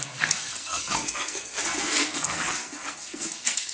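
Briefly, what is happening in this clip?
Two dogs play-fighting: short growls and snarls mixed with irregular scuffling.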